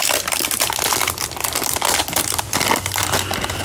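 Clear plastic wrapper of a trading-card pack crinkling in irregular crackles as it is pulled open and worked off a stack of cards.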